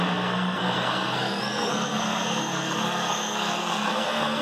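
A small modified pulling tractor's engine running loudly while hooked to the sled. A high whine rises about a second in and holds as the engine is brought up.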